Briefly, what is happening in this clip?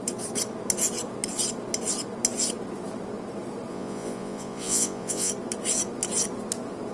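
Hand file rasping back and forth across the edge of a model locomotive kit's bottom plate, cleaning off casting flash.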